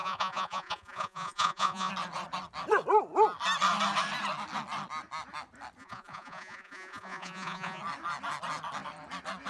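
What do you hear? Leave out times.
A flock of white Sebastopol geese chattering and honking while they dabble their bills in the mud, a dense clatter running under the calls.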